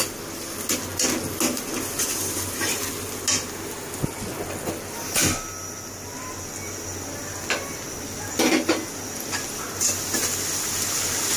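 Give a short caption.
Metal spatula and utensils clinking and knocking against a karahi.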